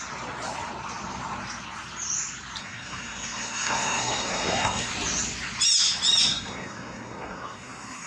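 Wild birds chirping in short, high calls over a steady outdoor background hum, the loudest a pair of sharp chirps a little past halfway.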